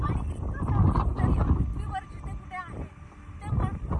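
Strong, gusty wind buffeting the microphone, a low rumble that is loudest in the first two seconds and eases near the end, with a voice heard over it.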